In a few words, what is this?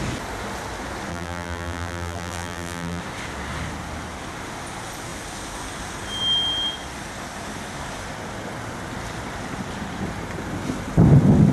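traffic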